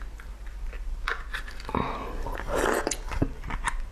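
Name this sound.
crab shell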